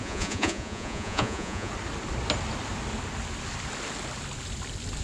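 A 24 ft bay boat on its trailer being hauled up a launch ramp out of the water: a steady rush of water pouring and splashing off the hull and trailer, with a few sharp knocks in the first half.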